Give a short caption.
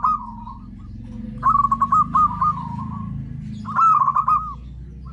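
Zebra dove (perkutut) cooing: one phrase after another of quick, rolling, trilled coos on a steady pitch, with short pauses between them.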